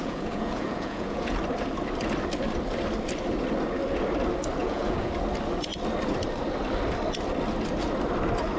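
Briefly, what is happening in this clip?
Sondors MadMods electric bike ridden over a dirt and grass trail: a steady rush of tyre and wind noise, with scattered clicks and rattles from the rough ground.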